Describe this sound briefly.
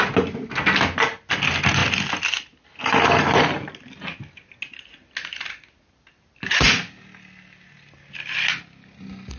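Beyblade spinning tops clattering and clicking against each other and a plastic tray as they are gathered up by hand.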